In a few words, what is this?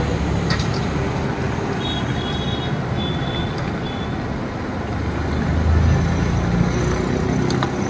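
road traffic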